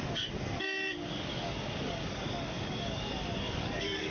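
A vehicle horn toots briefly about a second in, over the steady noise of motorcycles and a car moving in a slow convoy, with people's voices mixed in.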